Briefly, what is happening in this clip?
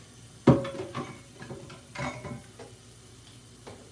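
Tap water running into a kitchen sink while a blender jar is rinsed.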